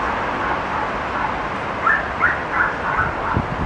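Steady outdoor background noise, with a run of short, high animal calls starting about two seconds in and a sharper rising squeak near the end.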